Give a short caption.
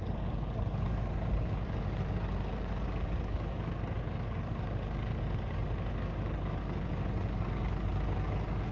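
Diesel engine of a 2018 Scania R tractor unit idling steadily.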